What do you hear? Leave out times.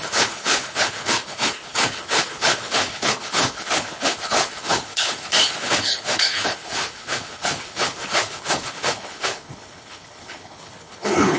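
Red cabbage being shredded on a hand grater.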